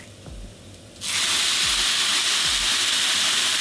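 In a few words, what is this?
liquid sizzling in pan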